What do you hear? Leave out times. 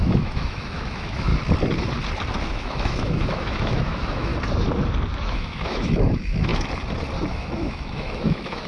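Wind rushing over the camera microphone while riding a mountain bike downhill, with tyres running on dirt and the bike rattling over bumps in many short knocks.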